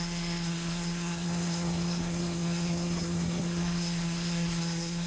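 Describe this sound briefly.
Camera drone's motors and propellers whining steadily in flight.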